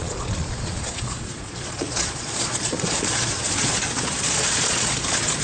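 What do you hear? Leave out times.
Whippet puppies playing and scuffling on grass and dry leaves.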